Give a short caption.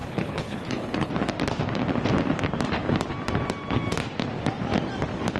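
Fireworks display.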